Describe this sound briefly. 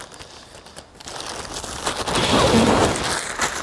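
Nylon pump sack and sleeping-pad fabric crinkling and rustling as the sack is pressed down to push air into a Sea to Summit Ether Light XT Extreme pad and lifted open to refill.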